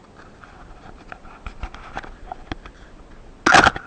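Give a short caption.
Footsteps crunching in snow and rubbing and scraping on a small handheld camera.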